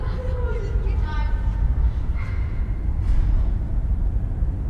yard ambience at the newly build residential area near Jakobstr / Stallschreiberstr. A few kids playing, echos of their voices and other sounds, reflecting at the concrete walls around.
(Sony PCM D50, DPA4060)
Deutschland, 8 November 2020, ~16:00